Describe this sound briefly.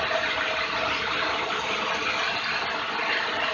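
Belt-driven motor–generator rig running: an electric motor turning a manual gearbox that drives two alternators through V-belts. It gives a steady mechanical whir with a rattle and one steady whine.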